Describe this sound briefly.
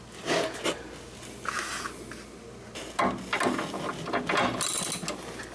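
Socket wrench ratcheting in irregular spells, with clinks of metal tools, as the jam nut is run down onto the sway bar bushing bolt.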